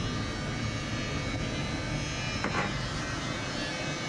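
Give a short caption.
Handheld electric heat gun running steadily, its fan whining as it blows hot air to shrink heat-shrink tubing over crimped wire connectors.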